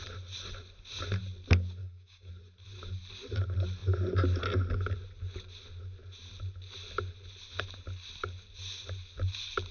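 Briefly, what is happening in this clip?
Footsteps wading through tall, dry dead grass, the stems swishing and crackling against the legs, with scattered knocks and a steady low rumble from the body-worn camera moving on the walker.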